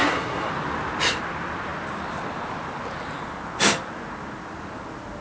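Sharp knocks and clatter from a charred wooden root being handled: a quick cluster at the start, then single knocks about one and about three and a half seconds in, over steady background noise.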